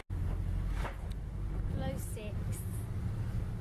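Bus interior: a steady low engine and road rumble while riding, with a brief cut to silence about a quarter second in.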